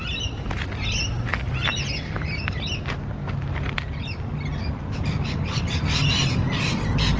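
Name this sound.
bird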